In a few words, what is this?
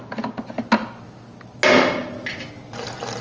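pouring fuel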